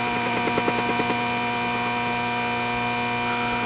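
Steady electrical hum made of several fixed tones, with a faint rapid ticking in the first second and a half.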